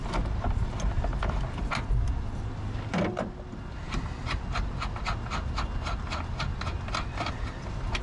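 Hand ratchet wrench and small metal clicks while the 13 mm battery hold-down bracket bolt is loosened. Scattered sharp clicks come first, the loudest about three seconds in, then a run of light, quick ticks, over a steady low rumble.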